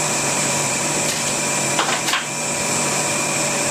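Vacuum pump running steadily, holding vacuum on a resin infusion bag, a constant hum with a hiss. A few short crackles come about two seconds in.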